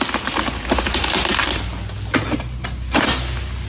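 Pole sickle cutting and dragging at an oil palm frond: a rapid run of crackling and snapping from the frond, then two sharp swishes of fronds, the louder near the end.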